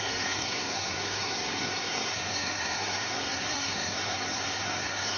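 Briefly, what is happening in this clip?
Kenwood kMix stand mixer running steadily, whisking Swiss meringue buttercream, a constant motor hum.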